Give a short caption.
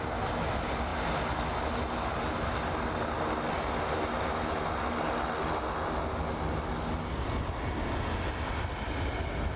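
Twin Garrett TPE331 turboprops of a Fairchild Swearingen Metro III taxiing, a steady propeller drone made of several even tones.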